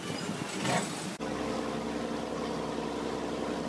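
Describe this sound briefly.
A river passenger boat's engine runs steadily under the rush of water along the hull.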